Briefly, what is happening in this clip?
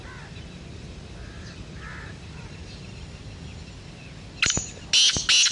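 Black francolin calling.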